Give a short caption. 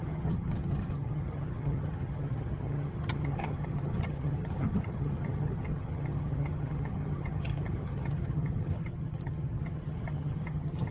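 Peugeot 206's 1.4 HDi 8-valve common-rail turbodiesel running under way, heard from inside the cabin as a steady low rumble mixed with road noise, with scattered light clicks.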